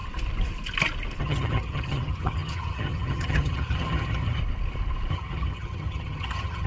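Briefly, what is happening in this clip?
Wind buffeting the microphone on a small boat, over water splashing and sloshing in the boat's flooded hold as live fish are dropped in and thrash. A faint steady whine runs underneath, with a few sharp knocks.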